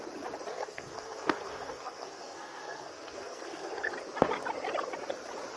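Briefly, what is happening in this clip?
Fireworks shells bursting in a scattered series of sharp bangs.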